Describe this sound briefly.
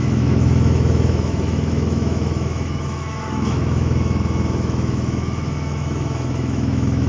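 Chopped-straw baling press and its feed conveyor running.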